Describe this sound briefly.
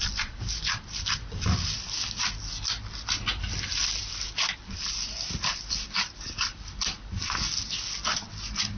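Gloved hands kneading seasoned mixed minced meat in a glass bowl.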